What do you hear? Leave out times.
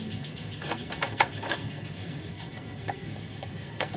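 Hard plastic clicks and knocks as a plastic Thomas & Friends toy train is picked up and handled.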